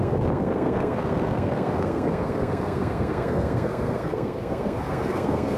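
Strong hurricane wind buffeting the microphone in a steady rush, over heavy surf breaking and churning on a rocky shore.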